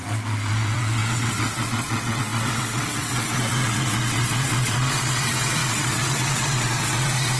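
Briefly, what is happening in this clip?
Diesel engine of an International Harvester pulling tractor running flat out under load as it drags a weight-transfer sled, its steady drone climbing slowly in pitch and growing louder as it comes down the track, with a high whistle rising above it.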